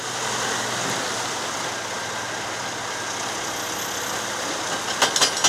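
Diesel engine of a Terex backhoe loader running steadily with a low hum while it loads snow into a dump truck. Near the end comes a quick run of sharp knocks and clinks.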